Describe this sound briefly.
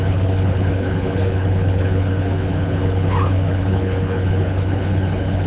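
Steady low hum inside an elevator car, with a few faint steady tones above it and an occasional faint click.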